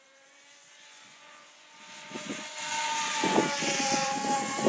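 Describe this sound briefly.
Electric motor and propeller of a radio-controlled model airplane in flight.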